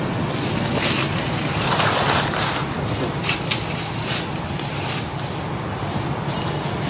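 Outdoor ambience: a steady hiss over a faint low hum, with scattered soft rustles and crackles of dry leaf litter as the monkeys shift about.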